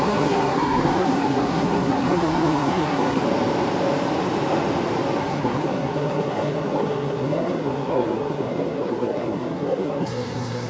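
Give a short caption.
JR Kyushu KiHa 200 series diesel railcar pulling out under power: its diesel engine note steps up in pitch as it gathers speed, over wheel and rail noise.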